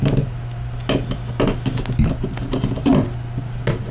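Small clicks and knocks of a hand working the battery compartment cover of a Soviet DP-5A geiger counter and its captive screws, coming irregularly about half a dozen times, over a steady low hum.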